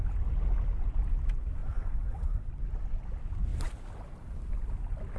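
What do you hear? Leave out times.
Steady wind rumble buffeting the microphone over small waves lapping at the shoreline.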